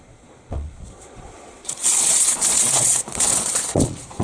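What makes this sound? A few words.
plastic bag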